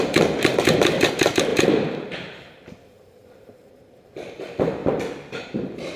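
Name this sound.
paintball marker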